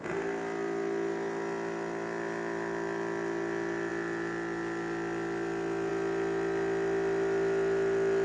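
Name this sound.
air compressor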